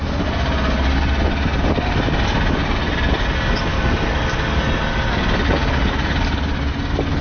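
Boat engine running steadily, a low rumble under wind and water noise.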